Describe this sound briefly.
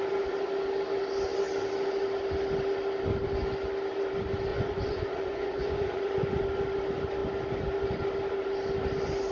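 Typhoon-force wind gusting, buffeting the microphone in repeated low rumbling blasts that swell and ease, over a steady droning hum.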